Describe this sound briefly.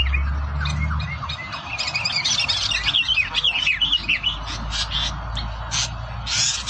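Songbirds singing, a rapid and continuous stream of overlapping high chirps and trills.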